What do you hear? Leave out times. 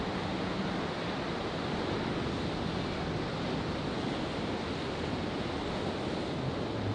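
Breaking surf and wind buffeting the microphone, with the low drone of a boat's outboard motor faintly under it.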